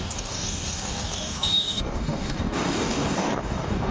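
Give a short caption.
Passenger train running, heard from the open coach door.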